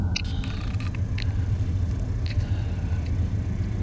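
Freight train rolling steadily past, a continuous low rumble of steel wheels on rail, with a few light clicks in the first second or so.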